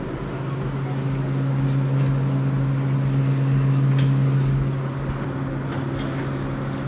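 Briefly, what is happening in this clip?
A steady low hum, with a few light clicks and knocks from the tube-frame car's fabricated steering linkage and universal joints as the steering is turned by hand.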